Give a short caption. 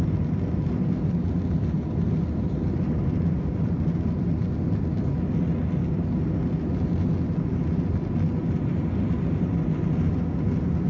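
Airbus A321 taking off, heard from inside the cabin: a steady low roar of the engines at takeoff thrust and the wheels on the runway. It carries on unchanged through liftoff and the early climb, with a faint steady hum over it.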